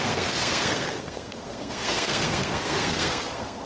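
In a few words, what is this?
wind noise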